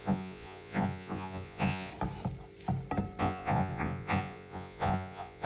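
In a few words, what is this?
spatula stirring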